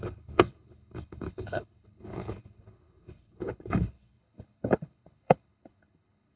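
Hard plastic clicking and scraping as the round plastic stopper on the side of a Kia Cerato's glove box is twisted and worked loose by hand: a series of sharp clicks and short scrapes, stopping about five and a half seconds in.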